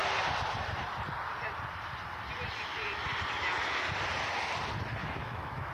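Steady engine-like noise with a broad hiss, dropping away about five seconds in, over irregular low rumbling of wind buffeting the microphone. Faint voices are mixed in.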